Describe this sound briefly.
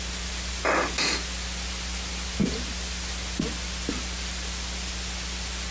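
Steady hiss and low electrical hum of an open microphone line.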